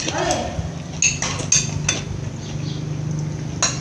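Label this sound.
cutlery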